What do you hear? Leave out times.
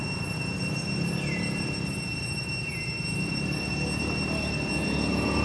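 Outdoor ambience.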